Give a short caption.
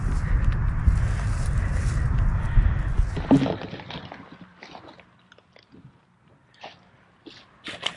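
Dry pine needles and twigs crackling and snapping in irregular crunches as a hand digs a porcini (king bolete) out of the forest litter.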